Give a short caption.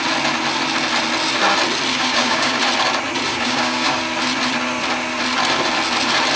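3D printer running a print.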